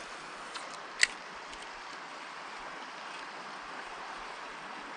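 Steady rush of river current, with one sharp click a little over a second in.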